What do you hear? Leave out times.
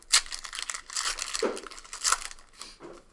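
A foil trading-card pack being torn open and its wrapper crinkled by hand: a run of irregular, sharp crackles and rips.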